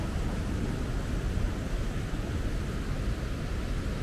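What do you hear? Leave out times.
Whitewater river rapids rushing, a loud, steady roar of churning water.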